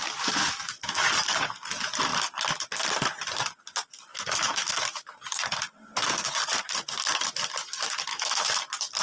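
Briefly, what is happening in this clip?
Crinkling of a plastic snack-chip bag being handled.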